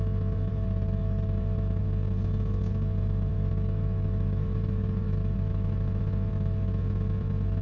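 Caterpillar 305 mini excavator's diesel engine running steadily, a low drone with a steady whine above it that drops out briefly twice.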